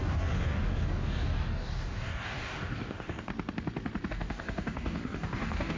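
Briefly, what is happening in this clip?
Aircraft noise heard from on board.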